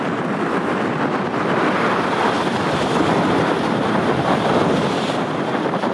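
Tokaido Shinkansen bullet train passing at speed along a viaduct: a rushing noise that swells about a second in and holds for several seconds.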